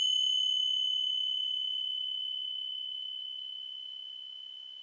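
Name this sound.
bell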